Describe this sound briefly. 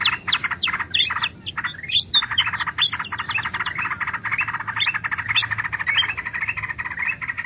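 A dense chorus of bulbuls chattering.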